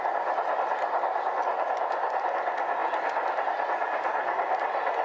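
Large-scale model freight train of double-stack container cars rolling past close by: a steady rolling rumble of the wheels on the track with fine ticking.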